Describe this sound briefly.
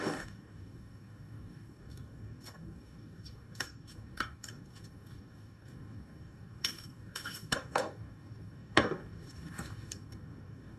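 Kitchen knife chopping fresh green herbs on a plastic cutting board.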